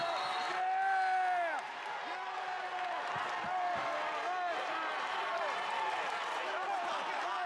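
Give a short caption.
Crowd of spectators at a basketball game shouting and cheering, many voices overlapping without a break.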